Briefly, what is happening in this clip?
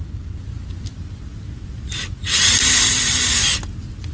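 A woodworking tool working a small piece of wood.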